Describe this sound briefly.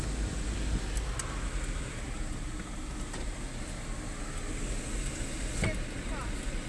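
Car driving, heard from inside the cabin: a steady low engine and road rumble, with a few brief clicks.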